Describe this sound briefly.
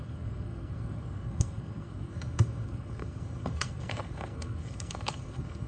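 Planner stickers being peeled from their sheet and pressed down onto a paper planner page.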